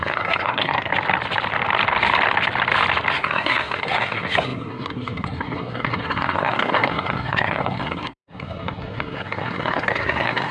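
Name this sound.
rustling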